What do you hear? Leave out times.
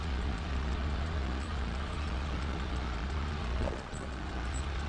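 Semi truck's diesel engine running steadily at low speed, heard from inside the cab. A few sharp clicks or knocks are scattered through it.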